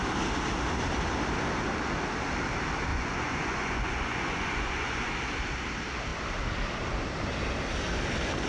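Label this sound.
ocean waves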